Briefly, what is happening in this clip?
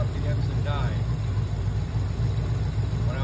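V8 engine with a Holley 4160 four-barrel carburetor idling steadily, warmed up to operating temperature with the choke open.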